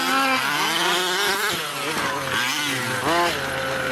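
Small two-stroke petrol engines of two 1/5-scale RC cars, a Losi 5IVE among them, revving up and down as they race. A little over three seconds in, one engine blips sharply and then settles into a steady idle.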